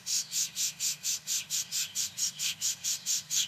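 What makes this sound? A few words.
animal call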